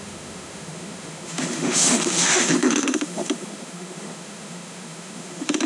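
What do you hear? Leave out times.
Handling noise close to the camera.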